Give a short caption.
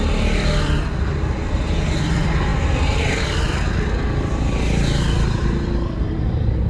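Road vehicle on the move: a steady engine and road rumble.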